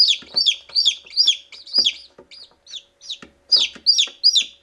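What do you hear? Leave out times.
Day-old chicks peeping continuously.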